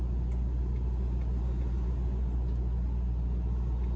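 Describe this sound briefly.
Steady low engine and road drone heard inside a truck's cab while cruising at highway speed.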